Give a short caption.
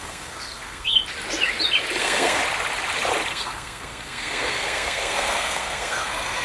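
Sea waves washing in and receding.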